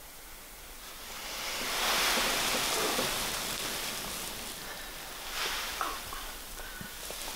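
Fabric rustling as a person shifts and sits up on a blanket-covered sofa, a spell of soft swishing in the first half, followed by a few light taps and clicks.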